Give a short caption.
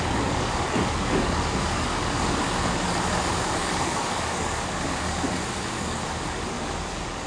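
GWR Class 166 diesel multiple unit running.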